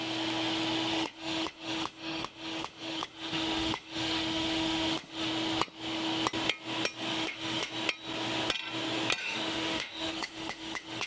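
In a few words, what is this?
forging hammer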